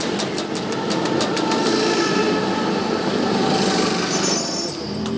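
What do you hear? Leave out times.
Roadside street ambience with traffic noise.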